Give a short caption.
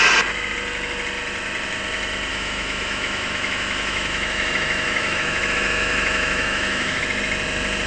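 A train's engine idling steadily.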